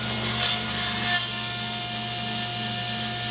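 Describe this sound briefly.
Table saw running with a steady motor hum while a wide sheet of plywood is pushed across it.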